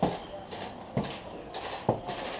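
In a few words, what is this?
footsteps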